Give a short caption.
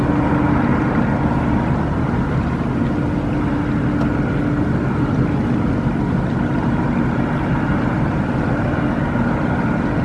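Steady low machinery hum from the Ro-Ro car carrier, with a few faint held tones drifting in and out over a constant rumble.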